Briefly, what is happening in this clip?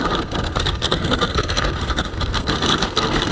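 MSUB bike riding over rocky dirt singletrack, heard through its handlebar-mounted camera: continuous rattling and jolting over the rocks with a low rumble and wind on the microphone, and a steady high whine running through it.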